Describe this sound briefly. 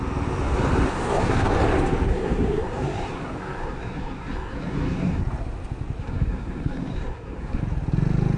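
Motorcycle running along a road at speed: engine and road rumble that rises and falls unevenly.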